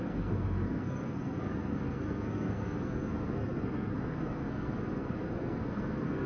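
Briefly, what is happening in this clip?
City bus running along a street, heard from inside the cabin: a steady engine drone with rumbling road noise.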